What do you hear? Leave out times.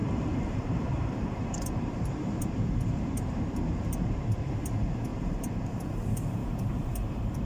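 Steady low rumble of a car driving, heard from inside the vehicle.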